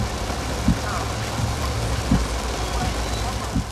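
Heavy rain beating on a moving vehicle's windshield and roof over the steady hum of the engine and road, heard from inside the cab. A windshield wiper thumps at the end of its sweep about every one and a half seconds.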